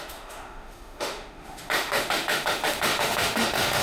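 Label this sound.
paintball marker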